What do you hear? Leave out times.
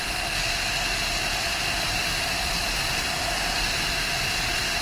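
Sportbike riding at a steady cruise: the engine's constant note under heavy wind rush at speed, with a steady whine on top and no gear changes or revving.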